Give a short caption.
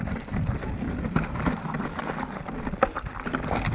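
Mountain bike riding over a rough, stony trail: tyres crunching on loose gravel and rock, with constant small clattering and knocks from the bike over the bumps.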